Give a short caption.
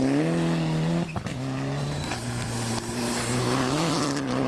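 Rally cars driven flat out past the roadside, one after another. Each engine revs up and drops back in pitch again and again through gear changes and lifts for the corners.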